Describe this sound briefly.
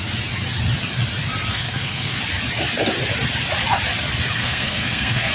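A bird gives short, high chirps that sweep upward, four in all at uneven gaps, over a steady outdoor hiss.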